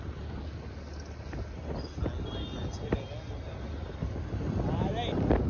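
Heavy rain with wind buffeting the microphone over a low, steady rumble, and many scattered sharp taps.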